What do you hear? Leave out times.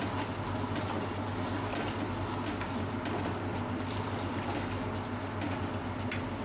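Pork and vegetables sizzling in a frying pan as they are stir-fried, with long wooden cooking chopsticks clicking and scraping against the pan as the food is tossed, in many short irregular taps over the steady sizzle.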